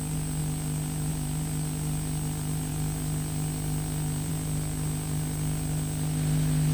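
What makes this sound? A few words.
electrical hum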